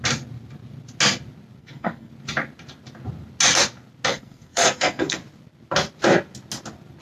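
Irregular clicks and taps of a hand screwdriver and plastic parts while screws are worked out of a Dyson Cinetic Big Ball vacuum cleaner's plastic housing, coming quicker and closer together near the end.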